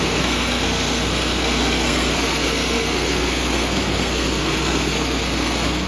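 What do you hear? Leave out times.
Gas engine of a Woodland Mills HM126 portable bandsaw mill running steadily while its band blade saws through a log.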